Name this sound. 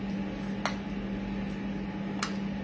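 dog collar battery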